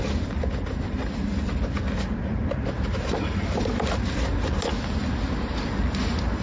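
Light handling noises of a cloth wiping out a Yamaha YBR 125's air filter box: a few short clicks and knocks of hand, cloth and plastic, over a steady low background rumble.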